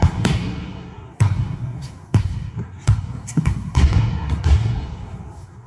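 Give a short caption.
A volleyball striking a gym wall, the hardwood floor and the player's hands and forearms in about ten sharp, irregularly spaced hits, with scuffing between hits as a seated player slides across the floor.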